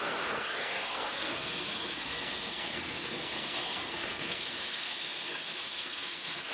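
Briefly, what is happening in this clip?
Oxy-fuel cutting torch flame hissing steadily as it burns through a rusted exhaust flange bolt.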